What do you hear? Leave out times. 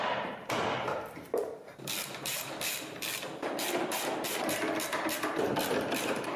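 Impact wrench tightening the bolts of a new gearbox mount.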